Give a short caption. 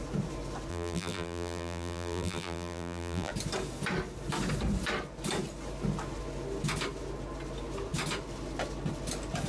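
Rilecart R500 calendar wire-binding machine at work.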